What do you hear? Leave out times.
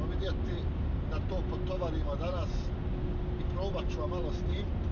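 Heavy truck driving at steady cruising speed, heard inside the cab.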